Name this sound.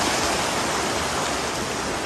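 stream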